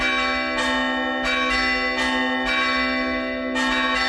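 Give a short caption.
Church bells ringing.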